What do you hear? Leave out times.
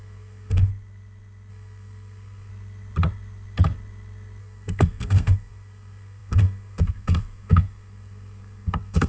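Typing on a computer keyboard.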